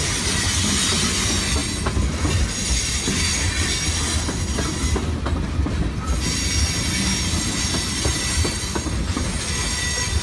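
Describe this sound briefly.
Freight train of boxcars and tank cars rolling past at close range: a steady, loud rumble of wheels on rails, with high-pitched wheel squeal that comes and goes.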